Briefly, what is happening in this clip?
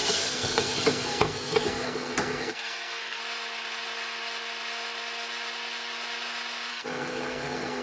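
Cooking in a small stainless steel saucepan.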